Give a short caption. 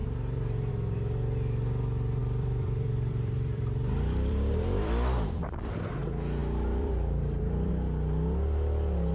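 Off-road vehicle engine running on the trail, its pitch rising and falling as it revs.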